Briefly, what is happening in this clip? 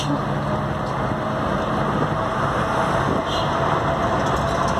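A car driving in city traffic: steady engine hum and tyre and road noise, the engine note shifting a little as speed changes.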